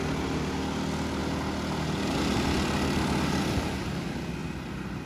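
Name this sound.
go-kart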